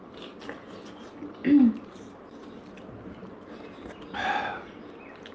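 People eating momos: faint mouth and chewing noises, with a short falling vocal hum about one and a half seconds in. Near the end there is a louder breathy burst like a sharp exhale or sniff.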